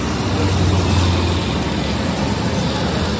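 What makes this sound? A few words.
vehicle engine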